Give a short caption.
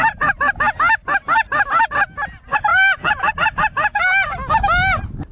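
A flock of geese calling overhead: a dense chorus of rapid, overlapping honks and yelps in long bursts with short breaks.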